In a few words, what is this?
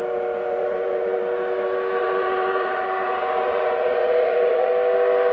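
steam whistle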